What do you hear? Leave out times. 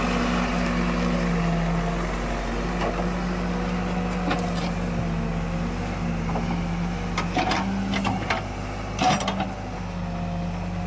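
Escorts Digmax backhoe loader's diesel engine running steadily while the machine works earth, its pitch rising and falling as the hydraulics take load.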